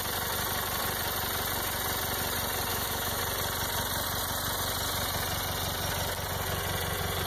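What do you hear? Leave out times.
Kohler Magnum 20 engine on a Simplicity garden tractor running.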